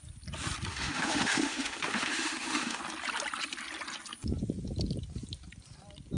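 Muddy water sloshing and splashing in a small dug hole as hands work in it. About four and a half seconds in, this gives way abruptly to a lower, rougher noise.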